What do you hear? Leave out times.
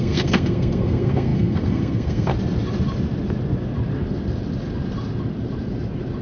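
Boeing 787-9 landing, heard from a cabin window seat: a steady rumble of engines and airflow on short final.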